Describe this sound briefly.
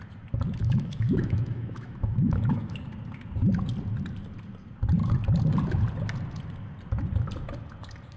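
Muffled underwater water noise on a GoPro in its housing near the 70 m seabed.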